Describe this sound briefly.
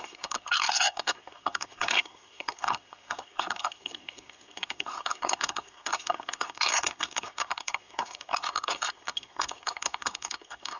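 Large kitchen knife cutting raw butternut squash into chunks on a cutting board: a long run of crisp cuts and knocks of the blade against the board, with a few longer scraping slices through the firm flesh.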